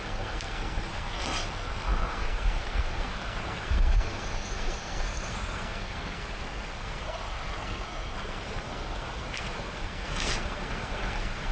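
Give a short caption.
Shallow river flowing over a rocky riffle, a steady rush of water, with occasional low rumbles on the microphone and a couple of faint clicks.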